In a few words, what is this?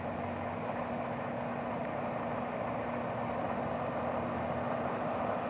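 smoke bomb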